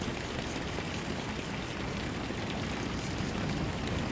信義里, Chenggong Township - In the farmland
In the farmland, The sound of water, Very hot weather
Zoom H2n MS+ XY
Taitung County, Taiwan, 6 September 2014, ~14:00